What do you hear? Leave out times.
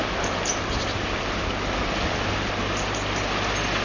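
Outdoor ambience: a steady low rumble and hiss, with a few faint, short, high chirps scattered through it.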